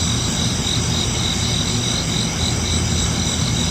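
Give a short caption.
Steady chorus of night-singing insects: several high, rapidly pulsing trills layered together, with a faint low hum beneath.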